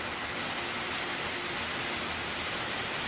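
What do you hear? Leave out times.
Taconite pellets pouring down the ore dock's steel chutes into a lake freighter's cargo holds: a steady rushing hiss like a waterfall. It grows fuller and a little louder.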